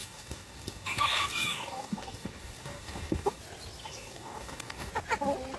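Chickens clucking, with a louder call about half a second in and a cluster of short clucks near the end. A single sharp knock sounds about halfway through.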